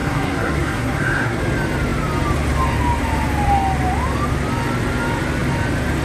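Fire engine siren on a slow wail, heard from inside the cab: the pitch climbs for about two seconds, then slides slowly down, and starts climbing again near the end, about every four and a half seconds. Under it runs the steady rumble of the engine and the road.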